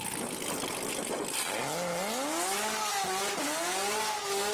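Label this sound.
car burnout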